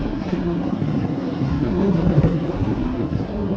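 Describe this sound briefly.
Whitewater rapids rushing and churning around a kayak, heard close to the water as a loud, steady rush.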